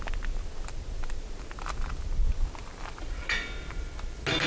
Gatter, GR 221
Gatter, Öffnen, Schließen, Wandern
17 July 2011